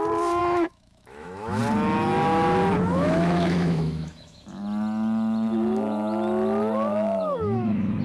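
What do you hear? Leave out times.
Cattle mooing.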